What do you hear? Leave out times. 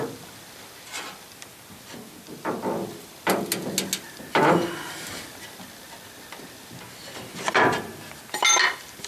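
Wooden blocks and a wooden stick knocking and scraping against the 1966 Chevy Biscayne's bent grille as they are wedged in and levered to straighten it. Irregular knocks and rubs.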